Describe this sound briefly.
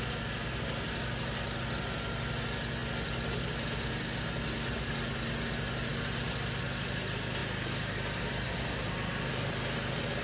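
Engine of an open, doorless off-road buggy running at a steady pitch while driving along a dirt trail, under a constant rush of tyre and air noise.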